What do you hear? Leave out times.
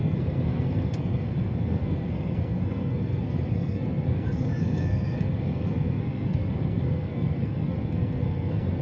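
Steady cabin noise of an Airbus A320neo on approach to landing, heard inside the cabin over the wing: a constant rush of engine and airflow with a low, even hum and no change in level.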